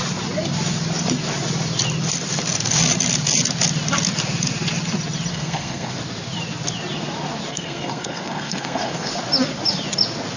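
Scattered clicks and crackles of dry twigs and bamboo being handled and gnawed by a baby monkey, over a steady low hum. From about five and a half seconds in, a run of short high chirps, each falling in pitch, repeats about twice a second.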